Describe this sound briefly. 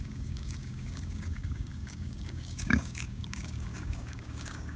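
Pigs chewing and rooting in chard and grass.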